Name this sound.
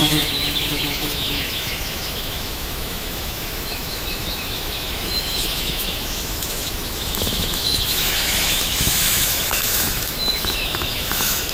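insect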